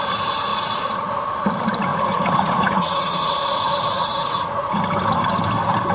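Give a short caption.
Scuba breathing heard underwater.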